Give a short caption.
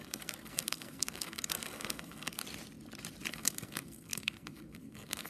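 Thin clear plastic bag of cardboard jigsaw puzzle pieces crinkling as hands work it open and tip the pieces out.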